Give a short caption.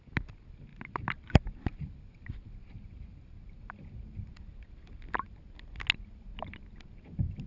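Water sloshing and gurgling around a camera dipped in and out of the water beside a boat hull, heard through the camera's waterproof housing, with irregular sharp clicks and knocks throughout.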